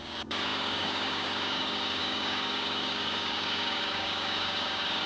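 Enstrom 280C helicopter's piston engine and rotor system running as a steady drone at flight power, heard from inside the open cabin as the helicopter lifts off for its test flight after a main rotor gearbox replacement.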